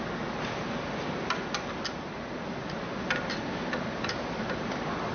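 Scattered small clicks and taps of hand work: a screwdriver turning the side-panel screws and the metal parts being handled, over a steady background hiss.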